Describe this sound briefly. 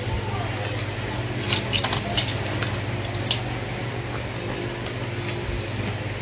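Toy packaging of card and plastic being handled and pulled open: scattered light clicks and crinkles.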